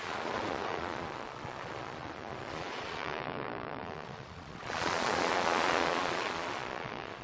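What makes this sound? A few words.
sea waves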